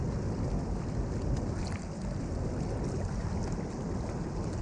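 Fast mountain stream rushing and churning over stones, heard close up at the water's surface, with steady noise and small sharp splashes throughout.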